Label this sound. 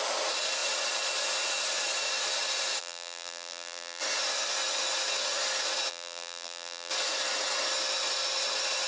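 vacuum cleaner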